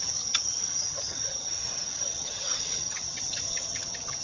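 Steady high-pitched insect chorus, with a few faint clicks of snail shells being handled.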